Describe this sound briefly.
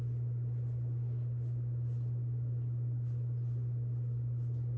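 A steady low hum, unchanging throughout, with a few faint light taps scattered through it.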